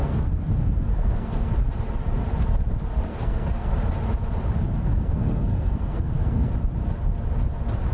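Loud wind buffeting the microphone as it is held outside a moving Victorian electric railway tramcar, with the car running along the track underneath.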